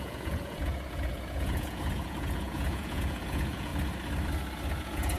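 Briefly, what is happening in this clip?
Farm tractor's diesel engine running at idle with an uneven low throb.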